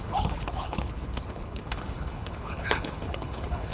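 Sounds of a hockey game on a plastic tile rink: scattered sharp clacks of sticks and ball on the hard floor, with players' short distant shouts, over a low wind rumble on the microphone.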